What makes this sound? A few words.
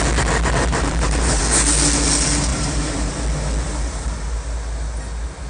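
diesel locomotive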